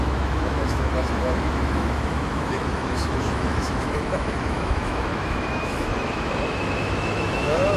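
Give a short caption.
City street traffic: cars and buses passing on the road.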